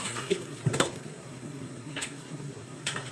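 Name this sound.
kitchen faucet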